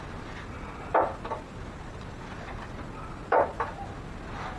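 Drywall knife clacking against the edge of a mud pan twice, about a second in and again at about three and a half seconds, the second with a lighter click just after: the knife being loaded with joint compound between passes of skip-trowel texturing.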